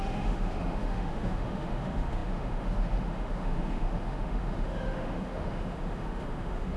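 Steady low road and tyre rumble heard inside the cabin of a moving Tesla Model Y, an electric car with no engine note.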